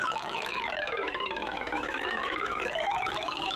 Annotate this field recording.
and a third impression of the same object, Projekt - Klangraum Our - topographic field recordings, sound art objects and social ambiences